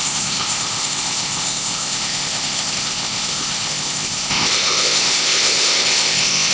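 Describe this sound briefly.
Band sawmill running steadily, its blade sawing through a log.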